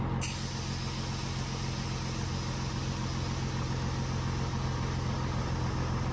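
Scania 112 HS six-cylinder diesel engine idling, with a steady hiss of compressed air that starts suddenly about half a second in: air being let out of the truck's lift-axle air suspension.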